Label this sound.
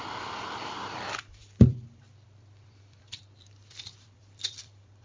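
heat gun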